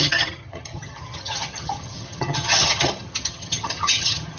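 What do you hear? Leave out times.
Dishes being hand-washed: plates, a steel bowl and cutlery clinking and clattering against each other in the sink.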